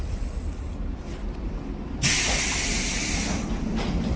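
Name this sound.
train air release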